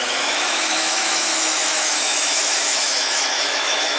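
Ryobi sliding compound miter saw with its motor spinning up in a rising whine, then the blade cutting through an old hemlock 4x4 post with a steady, loud, high-pitched sawing whine.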